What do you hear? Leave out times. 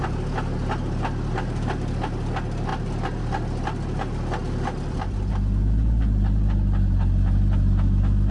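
Zil-164 truck's six-cylinder petrol engine running.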